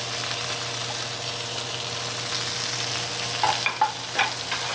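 Bell peppers, garlic, ginger and leek stems sizzling steadily in hot oil in a stir-fry pan. From about three and a half seconds in, a spatula stirs them, knocking against the pan several times.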